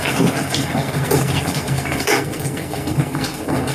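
Brown paper bag rustling as ground egusi is shaken out of it into a cooking pot, a soft, irregular scratchy patter with one sharper tap a little after two seconds in.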